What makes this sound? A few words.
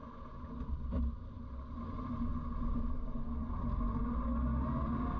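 car engine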